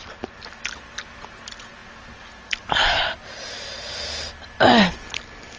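Small clicks and taps of French fries being picked up and dipped, with a breathy rush about two and a half seconds in and a short vocal sound, falling in pitch, about four and a half seconds in as a fry goes to the mouth.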